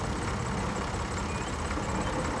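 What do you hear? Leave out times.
Birds chirping repeatedly.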